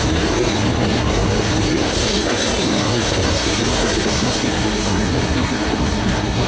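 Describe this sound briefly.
A mixed freight train's cars (a covered hopper, tank cars, boxcars) rolling past at close range, their steel wheels clattering over the rail joints in a steady, loud rumble.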